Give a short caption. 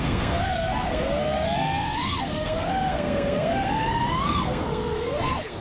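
FPV freestyle quadcopter's brushless motors and propellers whining, the pitch sweeping up and down with the throttle, over wind rush on the onboard camera.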